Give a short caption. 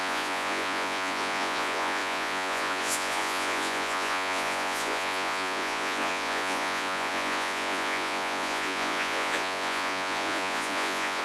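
A creek's water rushing steadily, with a few faint clicks over it.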